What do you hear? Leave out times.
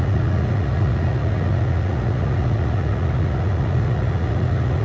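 Steady low drone of an idling diesel engine, heard from inside a truck cab.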